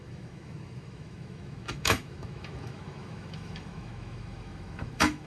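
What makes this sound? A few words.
cabinet door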